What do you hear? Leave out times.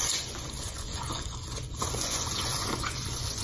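Close-up wet chewing and lip-smacking of seafood-boil shrimp, with the crinkle of plastic food-handling gloves and scattered small clicks as the shellfish is pulled apart.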